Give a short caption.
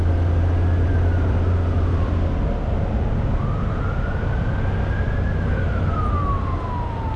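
Emergency vehicle siren on a slow wail.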